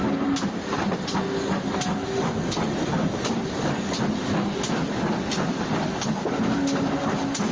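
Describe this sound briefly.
Steam-hauled train heard from an open carriage window: the locomotive working ahead with a continuous run of short knocks, and the coaches' wheels clicking over the rail joints.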